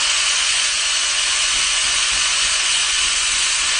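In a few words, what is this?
power tool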